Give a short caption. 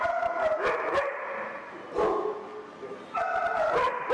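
Dogs wrestling in play, yipping, barking and whining in long pitched bouts with only short breaks.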